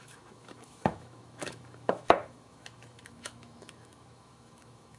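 Handling noise as a Zune HD media player is lifted out of its box tray: a few sharp clicks and scrapes, the loudest about two seconds in, then a few small ticks.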